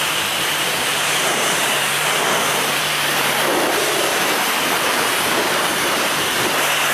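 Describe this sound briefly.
High-pressure rinse spray from a coin-operated car wash lance, a steady hiss of water jetting onto the car.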